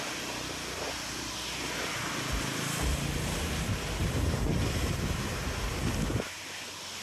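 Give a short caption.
Hurricane wind and rushing storm-surge water: a loud, steady roar of noise.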